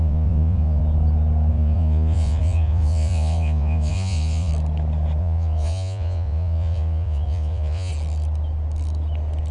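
Steady low motor hum that holds one pitch throughout, with several short scraping, rustling bursts over it from about one and a half seconds in.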